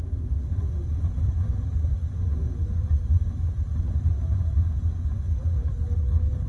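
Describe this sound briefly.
Snowstorm wind with a steady low rumble, and wolves howling: several long howls that glide up and down.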